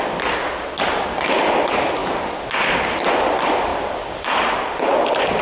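Wushu athletes' feet stamping and landing on a padded training floor: an irregular series of thumps and slaps, each with a short echo.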